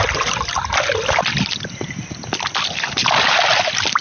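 Hands sloshing and splashing in shallow water while washing, in several separate bursts; the longest and loudest comes about three seconds in and lasts nearly a second.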